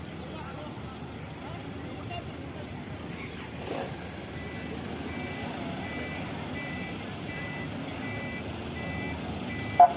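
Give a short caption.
Street ambience of army trucks' engines running.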